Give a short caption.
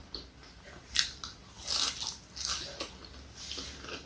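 Close-miked eating of a breadcrumb-coated fried egg devil: quiet, irregular crunching and chewing mouth sounds.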